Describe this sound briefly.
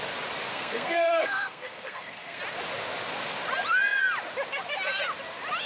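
Waterfall pouring steadily into a rock pool, with people in the water shrieking and giggling at the cold in several short, high-pitched outbursts over the rush of water.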